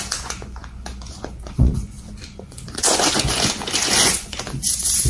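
Jewelry packaging being handled and unwrapped: a few light clicks, then steady crinkling from about halfway through, with a couple of soft thumps.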